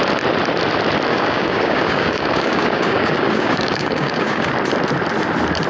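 Steady rushing noise of air and wet road on a bonnet-mounted camera's microphone as the car moves on a rain-soaked road, with scattered sharp crackles.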